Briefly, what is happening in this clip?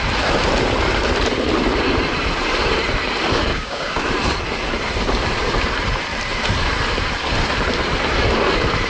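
Wind rushing over an action camera's microphone as a mountain bike rolls down a dirt trail, with a steady rumble of the tyres and the bike rattling over roots and rocks.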